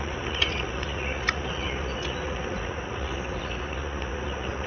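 Steady outdoor insect drone, a thin high hum over a low rumble, with a few faint clicks in the first half from a cherry tomato being chewed.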